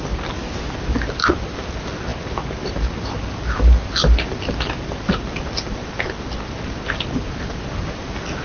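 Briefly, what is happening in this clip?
A person biting and chewing a flaky danish pastry.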